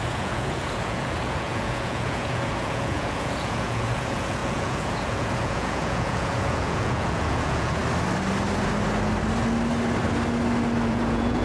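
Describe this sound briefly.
Street traffic: a steady hum of road noise.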